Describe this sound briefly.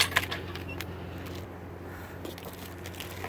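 Scattered knocks and metallic clinks from a cant hook's steel hook and handle being worked against a log.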